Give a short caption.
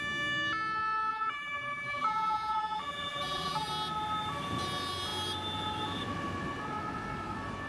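Two-tone sirens (German Martinshorn) on a convoy of emergency trucks, several horns stepping between a high and a low note out of step with one another.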